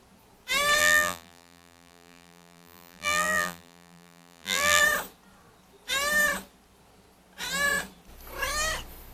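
Domestic cat meowing six times, one to two seconds apart, each meow short and rising then falling in pitch: a hungry cat demanding to be fed.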